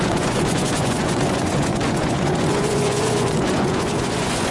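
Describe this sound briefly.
Speedboats running at speed on open water: loud, steady engine noise mixed with a rush of wind across the microphone, with a faint steady whine.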